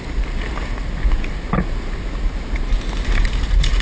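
Low rumble of handling and wind on a head-mounted action-camera microphone as the wearer moves through woodland undergrowth, with one sharp click about two seconds in and a few fainter irregular clicks near the end.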